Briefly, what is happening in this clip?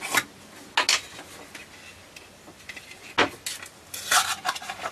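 Handling a metal jar lid on a countertop: sharp clicks and knocks as the screw lid comes off the glass jar and is set down.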